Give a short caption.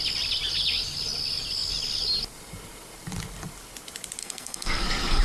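Outdoor ambience: a steady high-pitched insect buzz with a few bird chirps.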